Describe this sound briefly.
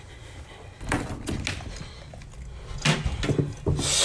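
Scattered knocks and thumps of a person moving about with an upright vacuum and its cord, the vacuum's motor not running.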